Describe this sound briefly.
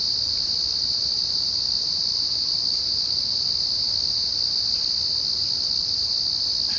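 Chorus of insects in the woods.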